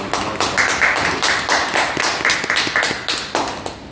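A small audience clapping, dying down near the end.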